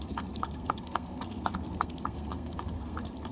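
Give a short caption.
A cat lapping water from a bowl with its tongue.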